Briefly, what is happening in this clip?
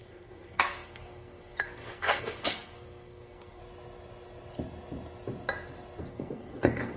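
Cast aluminium extension housing of a Borg-Warner T5 transmission being worked onto the main case by hand.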